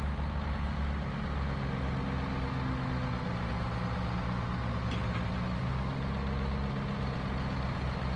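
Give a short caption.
Vintage Euclid rock truck's diesel engine running as the truck moves slowly past, its pitch rising and falling a couple of times as it is revved.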